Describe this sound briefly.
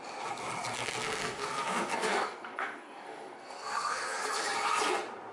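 Homemade drawknife, its blade made from old planer blades, shaving a fresh wooden pole in a series of pulling strokes.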